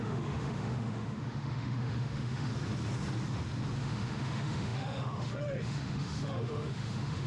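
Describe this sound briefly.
Small dragon-themed family roller coaster train running on its steel track, a loud steady rumble of wheels and rushing air, with short high squeals rising and falling on and off.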